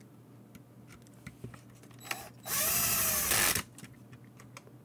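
Small electric screwdriver running for about a second, driving a screw into a Fluke 289 multimeter's circuit-board mounting. Its motor whine rises and then falls in pitch and is loudest just before it cuts off. Light clicks of handling come before and after.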